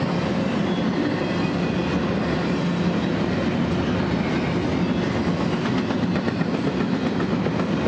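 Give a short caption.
Double-stack intermodal train's loaded well cars rolling past: a steady, loud noise of steel wheels on rail that does not let up.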